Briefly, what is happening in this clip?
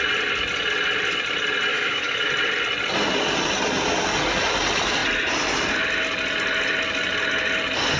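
Heng Long RC tank's sound unit playing a simulated tank engine running from its small speaker.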